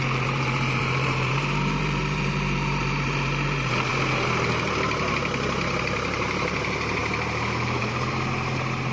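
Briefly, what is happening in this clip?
Deutz-Fahr Agrolux 50 4WD tractor's diesel engine running under load as it pulls a rotary tiller through flooded paddy mud.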